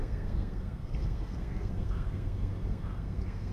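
Wild birds chirping and calling in short, scattered notes over a steady low rumble.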